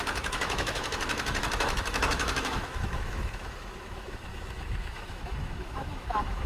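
Inboard engine of a wooden pompong boat chugging in a fast, even rhythm, then dropping to a quieter low rumble about two and a half seconds in as the boat eases off and slows.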